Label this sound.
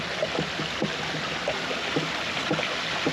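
footsteps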